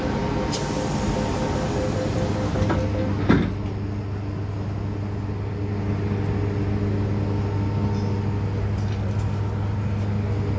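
MTR M-Train passenger doors closing: intermittent warning beeps, then the doors shut with a sharp thump about three and a half seconds in. After that comes a steady low hum from the train's equipment while it stands at the platform.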